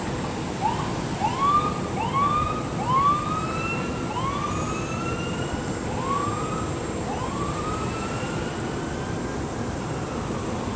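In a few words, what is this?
siren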